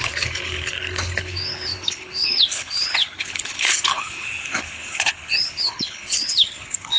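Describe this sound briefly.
Sharp snaps and cracks, some loud, of cauliflower stalks and leaves being cut and broken off during harvesting. Small birds chirp in short clusters of quick notes throughout.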